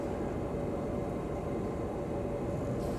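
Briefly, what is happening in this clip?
A London Overground Class 378 electric train runs slowly alongside an underground station platform: a loud, steady rumble with a constant motor tone.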